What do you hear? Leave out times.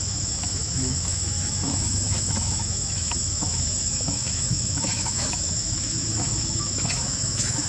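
Steady, high-pitched chorus of forest insects, two unbroken shrill tones held throughout, over a low rumble of background noise.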